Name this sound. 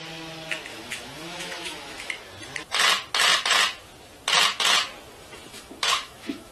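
rubber boots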